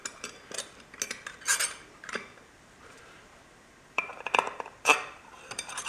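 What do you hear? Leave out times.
Long steel through-bolts clinking and scraping against the housing and end cover of a Dayton 2 hp electric motor as they are slid into place and the cover is lined up. The clinks and taps are irregular.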